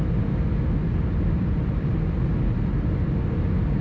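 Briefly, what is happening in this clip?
Airbus A320 cabin noise on final approach, heard inside the cabin: the steady rush of its CFM56 engines and airflow, with a thin steady hum on top.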